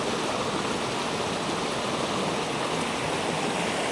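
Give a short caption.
Shallow river rushing over stones in a small rapid: a steady rush of water whose tone sweeps slightly a few times.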